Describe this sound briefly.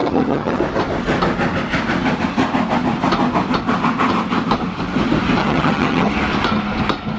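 A steam-hauled passenger train passing close by.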